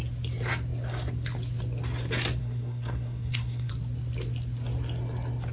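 A person chewing and crunching garlic bread close to the microphone: irregular crisp crunches and mouth sounds over a steady low hum.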